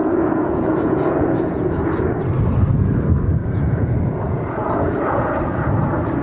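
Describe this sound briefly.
A steady aircraft engine drone overhead.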